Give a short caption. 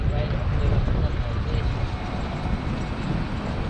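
Low, steady rumble of wind on the microphone and tyre and road noise from a moving golf cart.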